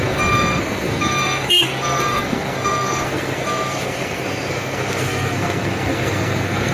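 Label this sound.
reversing alarm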